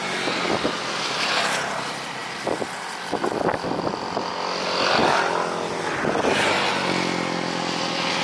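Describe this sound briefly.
Road traffic passing close by.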